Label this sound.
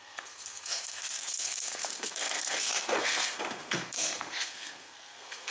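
dog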